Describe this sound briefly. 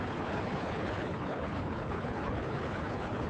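Loud, steady rush of wind and road noise buffeting a phone microphone in a vehicle travelling fast on a highway.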